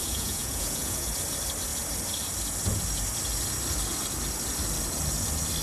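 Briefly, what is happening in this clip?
Steady, loud hiss of water rushing through a municipal water main's pump and valve station, with a low rumble underneath. This is the noise a nearby resident calls loud and annoying.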